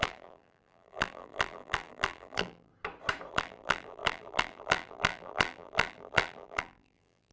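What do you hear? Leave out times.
A small hammer tapping a truss rod down into its tight-fitting routed slot in a wooden guitar neck blank.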